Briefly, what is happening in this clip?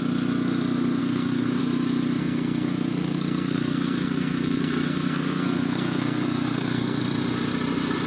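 Remote-controlled gas snowblower's engine running steadily under load as the machine clears and throws snow.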